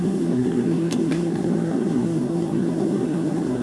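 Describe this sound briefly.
2009 Honda CBR600RR's inline-four engine idling steadily through a full Toce exhaust system, with the resonator and catalytic converter deleted, heard from about 50 feet away. The idle measures in the high 60s to low 70s decibels at that distance.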